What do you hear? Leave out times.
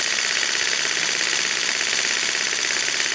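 Model Comber rotary engine running on compressed air, its exhaust coming in quick, regular puffs.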